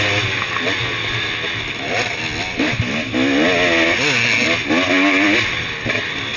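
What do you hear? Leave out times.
Dirt bike engine revving up and down over and over as the throttle is opened and closed, its pitch rising and falling in short surges. A few sharp knocks stand out along the way.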